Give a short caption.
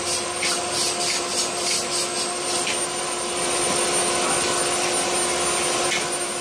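Steel-workshop power-tool noise: an electric motor with a high whine runs under rasping, scraping strokes.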